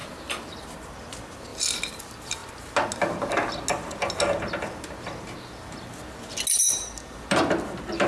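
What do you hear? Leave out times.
Scattered clicks and light metal clinks from handling an air conditioner outdoor unit's service-valve fittings and adjustable wrenches.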